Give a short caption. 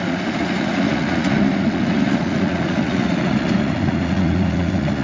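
Kubota combine harvester's diesel engine running steadily at constant speed.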